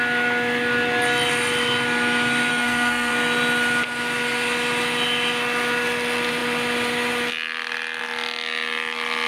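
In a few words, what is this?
woodworking machine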